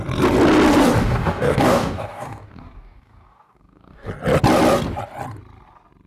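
The MGM logo's lion roar: a lion roaring twice. The first roar is long, lasting about two and a half seconds, and the second is shorter and starts about four seconds in.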